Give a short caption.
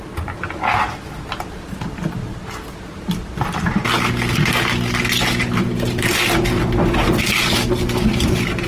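Kitchen food-prep handling sounds: clinks and knocks of bowls, a plastic colander and utensils, and hands moving vegetables, with a few sharp knocks.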